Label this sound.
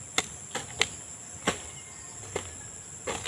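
hoe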